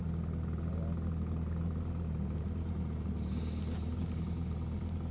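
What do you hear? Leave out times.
Boat engine running steadily while under way on the river: a low, even drone.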